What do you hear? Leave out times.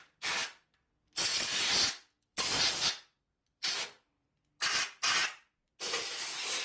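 A series of about nine sharp hissing spray bursts with silence between them.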